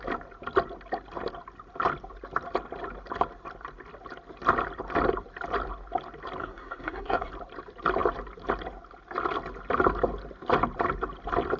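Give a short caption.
A kayak being paddled through calm water.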